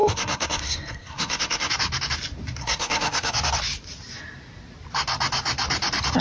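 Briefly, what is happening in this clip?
Yellow coloured pencil shading over letters on paper: rapid back-and-forth scratching strokes.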